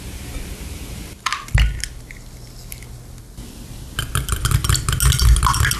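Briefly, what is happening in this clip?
An egg being beaten in a small glass cup.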